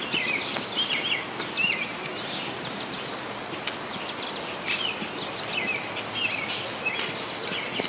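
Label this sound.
birds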